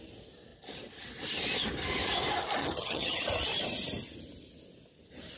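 Arrma Talion RC truggy driving over loose ground: bursts of hissing and scraping from its tyres and kicked-up dirt as it runs past. The loudest pass is about three seconds in; it goes quiet shortly after four seconds, then comes back faintly near the end.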